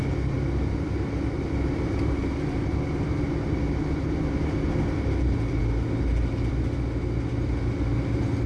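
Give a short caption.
Cabin ride noise of a Volvo B12BLE bus under way: the rear-mounted diesel engine drones low, its note shifting a few times as the bus changes speed, over road noise. A steady hum from the noisy air-conditioning runs underneath.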